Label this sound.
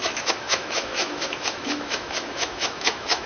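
comb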